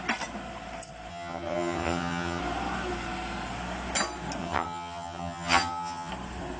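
A mini excavator's engine runs steadily under hydraulic load, with a faint whine that shifts in pitch as the arm and bucket move. Several sharp metal clanks punctuate it.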